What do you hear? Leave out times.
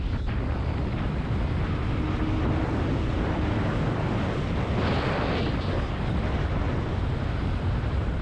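Mercury 125 two-stroke outboard motor running steadily while the boat is under way, with wind rushing over the microphone and gusting louder a couple of times.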